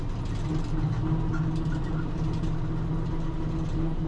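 Tractor engine running steadily under load while driving a bush hog (tractor-drawn rotary mower) through grass, heard from inside the tractor's cab.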